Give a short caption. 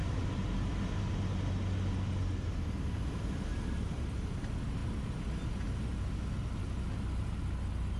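Cessna 150J's Continental O-200 four-cylinder engine heard from inside the cabin, running at low power through the landing and rollout as a steady drone.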